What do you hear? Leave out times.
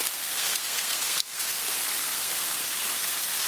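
Heavy rain falling steadily in a thunderstorm, a dense even hiss.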